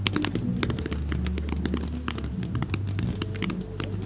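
Low-level fireworks crackling: a dense, uneven run of small sharp pops, over a steady low drone.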